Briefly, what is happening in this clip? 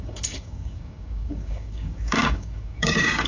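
Metal spoon and fork clinking against plates and a serving tray.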